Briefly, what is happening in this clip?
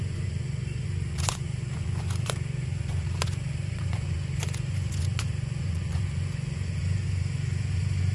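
A string trimmer (weed eater) running steadily at a distance, a low drone with a slight regular waver. A few sharp clicks and snaps stand out over it.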